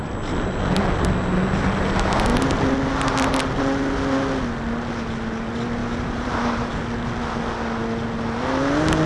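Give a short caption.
Model aircraft's motor and propeller running, the pitch stepping up and down with the throttle.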